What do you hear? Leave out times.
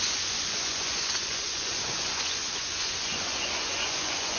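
Steady outdoor bush ambience: an even hiss strongest in the high range, with a few faint ticks.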